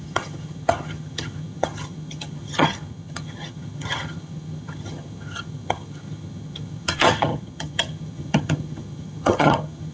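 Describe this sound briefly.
Spatula knocking and scraping against a frying pan while scrambled eggs are stirred.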